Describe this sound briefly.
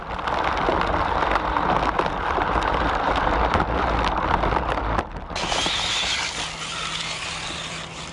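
Electric RC rally car running fast on gravel.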